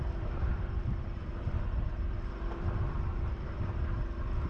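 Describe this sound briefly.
An engine running steadily: a constant droning hum over a low rumble.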